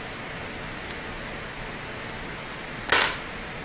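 A single sharp knock about three seconds in, over steady room hiss in a lecture hall's sound system.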